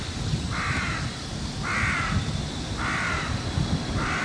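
A crow cawing five times, about a second apart, each caw harsh and about half a second long, over a steady low rumble.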